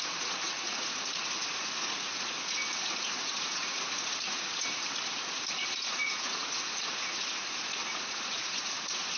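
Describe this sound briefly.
Heavy rain falling steadily on concrete and walls.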